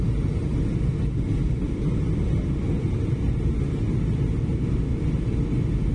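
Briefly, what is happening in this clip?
Steady cabin noise of an airliner in flight, heard from inside the cabin: a constant low rumble of engines and rushing air.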